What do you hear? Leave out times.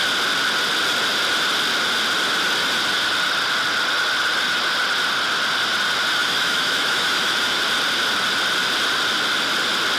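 Airflow rushing over a camera mounted on top of a Nimbus-2 glider's fuselage in flight: a steady, loud rush with a few constant high tones in it.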